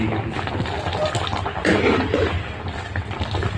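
A metal ladle stirring a ripe-mango curry in a metal kadhai, with one sharp knock about one and a half seconds in, the loudest sound, as the ladle strikes the pan.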